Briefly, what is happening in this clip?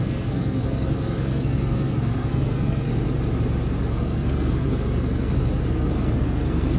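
Vehicle engine running steadily under load while climbing a mountain road, with road and wind noise.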